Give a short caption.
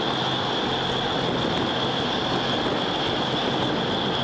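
A boat's engine running steadily in rough seas: a low hum and a high steady whine under the rush of wind and breaking waves, with wind buffeting the microphone.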